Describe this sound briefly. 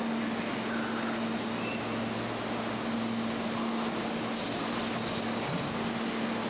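Tobu 10030-series electric commuter train standing at the platform with its doors open, its onboard equipment giving a steady low hum.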